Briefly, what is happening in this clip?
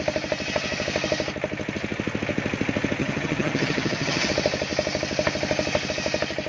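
Engine-driven bench circular saw running steadily while ripping waru (sea hibiscus) planks.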